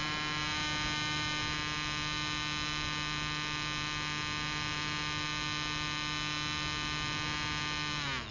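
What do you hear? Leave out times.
Electric motor and propeller of a Bixler 2 RC plane, heard through the onboard camera's microphone, running at a steady high whine under power.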